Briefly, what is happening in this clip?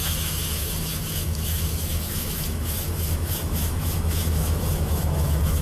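Garden hose spraying water onto an olive sapling's root ball, washing the soil off the bare roots.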